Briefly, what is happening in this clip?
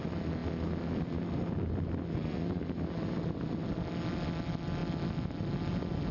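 DJI Phantom 2 quadcopter's four electric motors and propellers, heard from the camera mounted on the drone.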